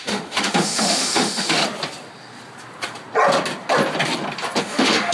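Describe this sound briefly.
Protection dog barking in short bursts from the back of a truck bed while being agitated.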